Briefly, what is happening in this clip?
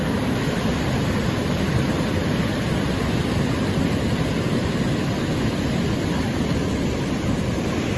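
Steady rushing of fast river rapids, a continuous loud wash of churning whitewater.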